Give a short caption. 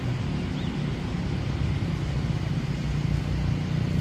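A steady low engine hum of a motor running somewhere nearby.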